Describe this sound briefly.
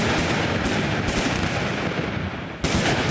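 A 54-shot fireworks cake (battery) firing 20 and 25 mm shots in rapid succession, launches and bursts running together in a continuous barrage. The volley surges loud again abruptly several times as new sequences begin.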